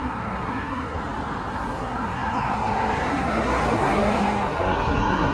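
Road traffic noise: a steady rush of tyres on the road that swells as a vehicle passes, loudest about three and a half seconds in.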